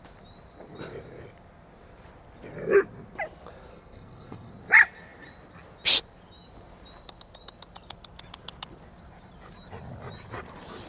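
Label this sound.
dog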